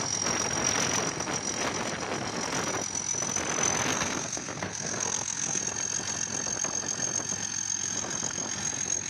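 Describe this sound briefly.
Thai-built tracked rice combine harvester running in a wet paddy while harvesting.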